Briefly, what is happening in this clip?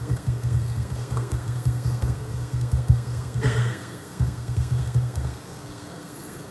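Typing on a laptop keyboard: a quick, uneven run of soft key taps.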